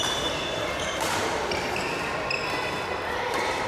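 Sports-hall ambience with short high squeaks of shoes on the court floor and a couple of sharp knocks, echoing in a large hall.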